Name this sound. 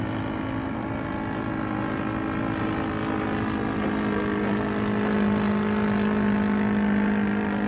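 model airplane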